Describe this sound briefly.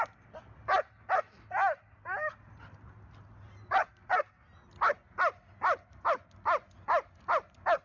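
A young German Shepherd barking hard at a decoy in protection training.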